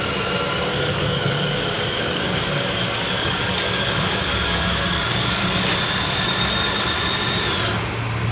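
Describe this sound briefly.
LEGO Power Functions electric motors and gear train running with a steady whirring whine as they unfold a scissor-type bridge.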